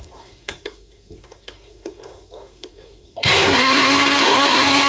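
A few light clicks, then about three and a half seconds in a Moulinex jug blender's motor switches on, rising quickly in pitch to a steady, loud whir. It is blending chopped watermelon with lemon juice and sugar.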